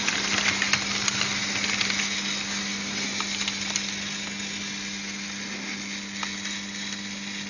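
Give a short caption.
Märklin H0 model trains running on metal M-track: a steady rushing rattle of wheels and sliding pickup shoes over the track with a constant low motor hum.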